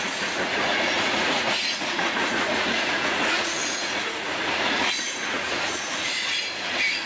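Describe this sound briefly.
Freight train of open-top coal cars rolling past close by: a steady loud rumble of steel wheels on rail, with irregular clacks over the rail joints and brief high wheel squeals now and then.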